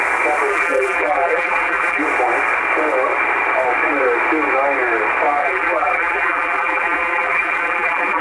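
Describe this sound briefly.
Shortwave single-sideband voice reception on 6754 kHz USB: the Trenton military Volmet voice reading aviation weather, thin and narrow-band, over steady static hiss.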